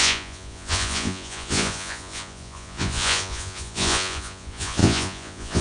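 Footsteps of a person walking across a floor covered with protective construction paper, about one step a second, each a soft thud with a papery rustle.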